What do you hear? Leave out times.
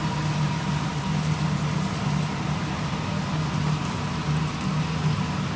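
Steady low hum of a food stall's cooking equipment under a steaming stock pot.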